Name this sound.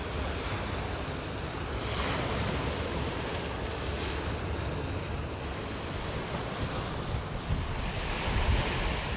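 waves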